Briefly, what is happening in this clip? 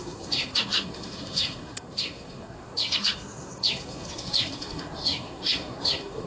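Eurasian tree sparrow chirping.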